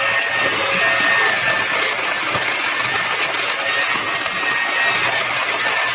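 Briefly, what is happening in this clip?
Handheld electric mixer running steadily with a steady whine, its beaters working powdered sugar into a cream cheese mixture in a stainless steel bowl.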